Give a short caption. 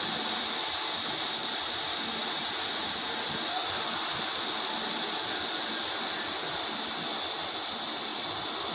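TIG welding arc on carbon steel pipe, a steady hiss with a faint high-pitched whine.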